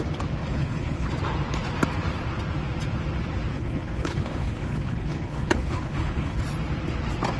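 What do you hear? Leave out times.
Tennis balls struck back and forth in a light rally.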